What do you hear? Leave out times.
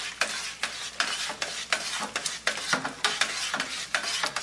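Hot beer wort being stirred fast with a paddle in a stainless steel brew pot to whirlpool it, so the hops settle in the centre. The liquid swishes and sloshes, with a quick run of knocks and scrapes from the paddle against the pot.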